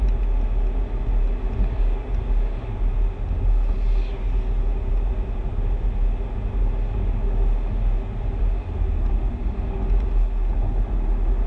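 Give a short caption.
Steady low rumble of a car driving along a paved mountain road: engine, tyre and road noise at a constant level.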